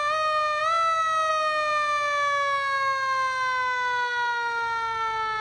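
Fire truck siren sounding as the truck approaches. Its pitch bumps up slightly about half a second in, then falls slowly and steadily.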